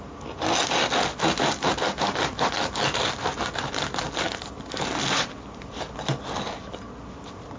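Serrated bread knife sawing through the hard crust of a freshly baked no-knead loaf: quick rasping strokes, about four or five a second for several seconds, then a few shorter strokes. A sharp knock right at the end.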